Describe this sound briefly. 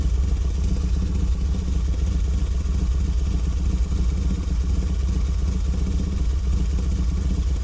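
A motorcycle engine running steadily, deep and low, with no rise or fall in speed.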